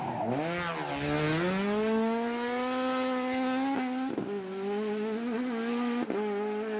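Racing car engine revving: the pitch dips, then climbs over the first two seconds and holds high and steady, with short sharp breaks about four and six seconds in.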